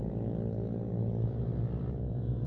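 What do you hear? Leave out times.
YCF Start 88 cc pit bike engine revving up and dropping back as it laps.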